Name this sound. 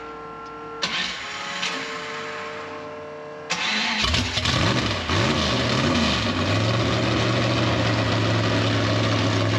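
car engine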